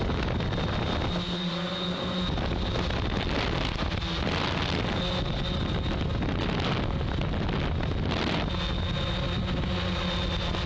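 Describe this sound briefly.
Hexacopter's electric motors and propellers humming steadily in flight, heard through the onboard camera's microphone.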